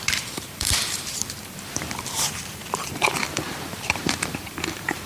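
A communion wafer being eaten: two sharp, crisp snaps, one at the start and one about half a second in, then faint scattered crunching and small clicks of chewing.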